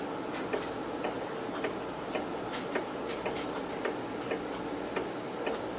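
The brass movement of an 1846 Chauncey Boardman ogee clock ticking evenly, a little under two ticks a second: the clock is running under its own power and in beat.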